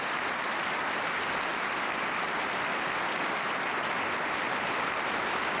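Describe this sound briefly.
Audience applauding, a long steady round of clapping at an even level throughout.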